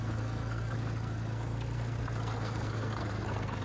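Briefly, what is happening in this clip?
ATV engine running steadily under load as it pushes an angled Kolpin Switchblade snow plow, with the blade scraping through snow on the road surface.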